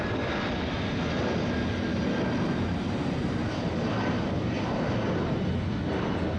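Jet engines of a Malaysia Airlines Airbus A330 (Rolls-Royce Trent 700 turbofans) at climb power just after takeoff. They make a steady, loud rushing noise with a faint high whine over it.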